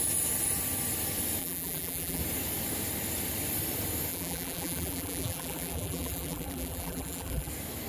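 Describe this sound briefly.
Steady low rumble of a golf cart driving across an airport ramp, with wind on the microphone, and a high steady whine from jet airliners parked on the ramp.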